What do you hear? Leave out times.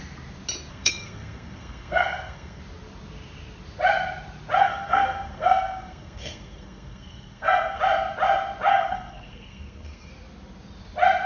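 A dog barking repeatedly, in short barks: some single, some in quick runs of three or four.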